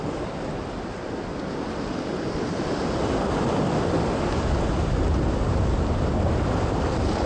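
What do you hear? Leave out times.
Surf breaking and washing in an inlet, with wind buffeting the microphone.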